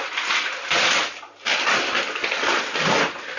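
Plastic and paper food bags crinkling and rustling as they are handled, in two bursts with a short break between them.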